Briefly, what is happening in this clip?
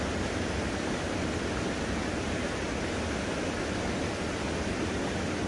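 Rushing whitewater pouring over rocks.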